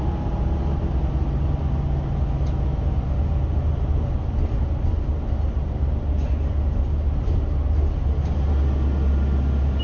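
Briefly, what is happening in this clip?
Scania bus engine heard from inside the saloon, driven hard, its low drone swelling and easing several times as the bus speeds up and slows.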